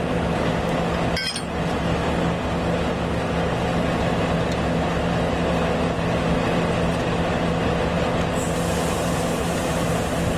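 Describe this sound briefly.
DSA273 diesel shunting locomotive idling close by with a steady engine hum as it buffers up to a carriage, with sharp metal clanks of the buffers and chain coupling at a few moments.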